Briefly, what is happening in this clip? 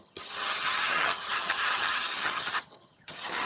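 Water hissing out of a hand-held hose spray nozzle in five bursts, rinsing cleaner off a car's engine bay.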